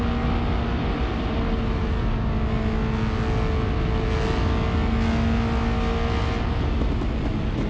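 TVS Apache RR 310's single-cylinder engine running at a steady road speed, its note holding nearly level, under heavy wind and road rush.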